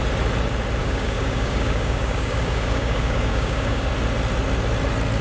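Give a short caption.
The Ford diesel engine of a 1996 Ford 555D backhoe idling steadily.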